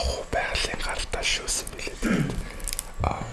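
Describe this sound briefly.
Close-miked chewing and mouth sounds.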